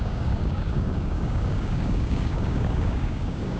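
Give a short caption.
Steady road and wind noise of a vehicle driving at speed: a continuous low rumble with a hiss of wind on the microphone.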